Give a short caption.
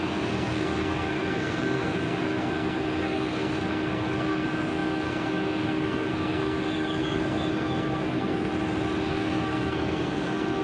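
Heavy construction machinery running: a steady mechanical drone with several held humming tones over a noisy rumble, unchanging throughout.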